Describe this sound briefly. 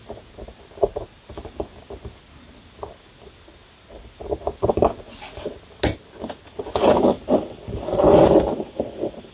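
Stainless steel watch bracelet and extended clasp being handled while spring bars are fitted with a spring bar tool: small scrapes, taps and rattles of metal links.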